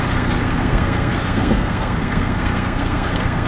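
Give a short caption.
Wind buffeting the microphone.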